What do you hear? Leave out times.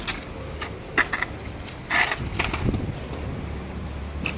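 Longboard rolling on a concrete court: a steady low rumble from the wheels.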